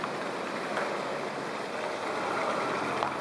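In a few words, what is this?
noise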